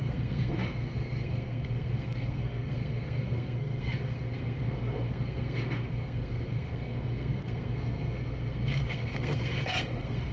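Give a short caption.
Steady low hum of kitchen machinery, with faint scrapes and a few clinks of a knife working on a layered chocolate cake on a metal cake board.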